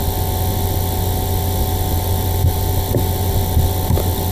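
Steady low electrical mains hum on the microphone line, with a few faint computer mouse clicks in the second half as shapes are copied by dragging.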